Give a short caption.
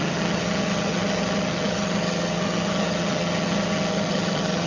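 Power Trac PT2425's 25-horsepower gasoline engine running steadily while powering the backhoe, its pitch wavering slightly now and then.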